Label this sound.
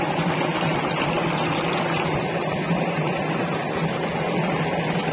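ambient noise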